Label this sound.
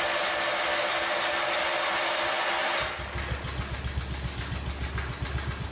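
tractor engine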